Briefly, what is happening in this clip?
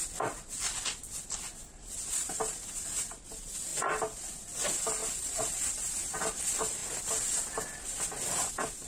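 Shredded cabbage and carrot pressed down by hand into a tall glass jar, giving an irregular rustling and packing sound.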